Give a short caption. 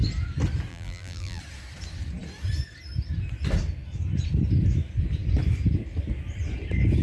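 Outdoor background noise: an uneven low rumble of handling and wind on a handheld microphone.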